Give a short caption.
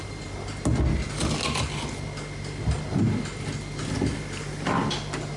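A small spoon scraping out the flesh of round courgettes, with scattered soft knocks and clicks as the courgettes and spoon touch a plastic cutting board.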